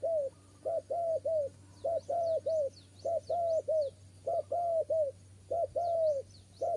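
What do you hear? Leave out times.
Spotted dove cooing in a long run of short, arched, repeated coos.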